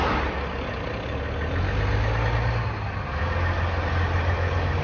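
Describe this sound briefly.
Heavy diesel engines of semi-truck tractors pulling away one after another, the engine note rising and falling in steps.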